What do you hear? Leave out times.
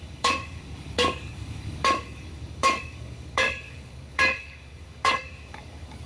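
Hammer striking metal during a water-pipe repair.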